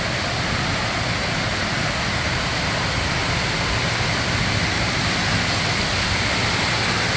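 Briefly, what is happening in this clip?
Steady loud rush of a waterfall and the shallow stream running through a concrete road tunnel, the water noise filling the enclosed space.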